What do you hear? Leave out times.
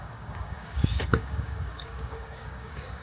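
Low, uneven rumble of wind on the microphone.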